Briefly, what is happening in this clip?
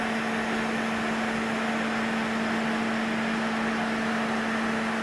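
Dainichi F 250 MC CNC lathe running: a steady machine hum with one constant low tone under a hiss.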